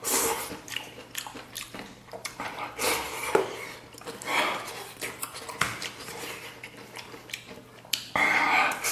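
Close-miked eating: slurping potato noodles, then chewing, with chopsticks clicking against a stainless steel bowl. A louder, longer stretch of noise comes about eight seconds in.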